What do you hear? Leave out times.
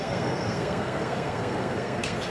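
Steady rushing noise of the glass studio's gas-fired glory hole and furnace burners running.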